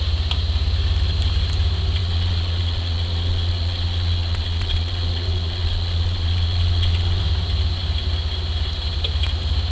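Pickup truck engine running at low speed as the truck creeps slowly in reverse, a steady low rumble.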